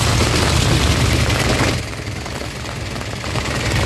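A small box truck drives past close by on a wet road: engine rumble and tyre noise on the wet surface, dropping off sharply about two seconds in as it moves away, with the engine still heard faintly after.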